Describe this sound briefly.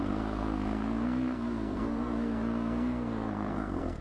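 Honda CRF450RX's 450 cc single-cylinder four-stroke engine pulling hard up a loose sandy, rocky hill climb, its revs rising and falling as the rider works the throttle.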